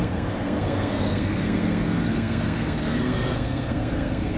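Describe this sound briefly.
Dirt bike engine running under load on the move, its note rising and falling again and again as the throttle is opened and closed.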